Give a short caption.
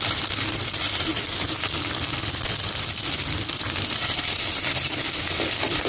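Masala-coated sardines and curry leaves shallow-frying in oil in a nonstick pan: a steady sizzle with scattered crackles, and spoon and spatula taps as the fish are turned over.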